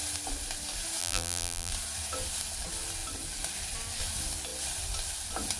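Onions, garlic and ginger with pieces of pork belly sizzling as they sauté in oil in a granite-coated pot, while a plastic slotted spatula stirs and scrapes them, with scattered clicks of the spatula against the pot.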